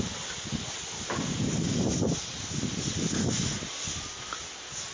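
Narrow-gauge steam locomotive moving slowly, giving off irregular bursts of hissing steam over a low rumble, the loudest about halfway through.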